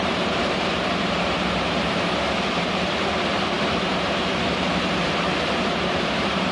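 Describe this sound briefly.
Supercharged V8 of a modified pulling tractor being revved in short blips, its pitch rising and falling.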